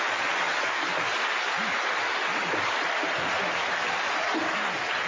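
Live studio audience laughing and applauding, a dense, steady wash of sound.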